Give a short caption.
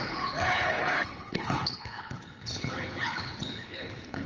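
A basketball bouncing on a hardwood gym floor during play, with indistinct voices and calls from players and spectators throughout, in a large, reverberant gymnasium.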